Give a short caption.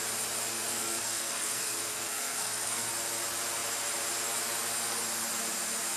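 Walkera 4G6S micro RC helicopter in flight: continuous electric motor whine and rotor hum, swelling and easing as it manoeuvres.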